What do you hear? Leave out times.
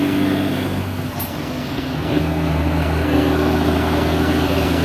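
Semi-truck diesel engine heard from inside the cab, pulling under load.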